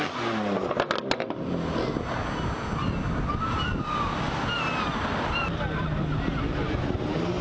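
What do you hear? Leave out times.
Sports car engines revving hard as the cars pull away.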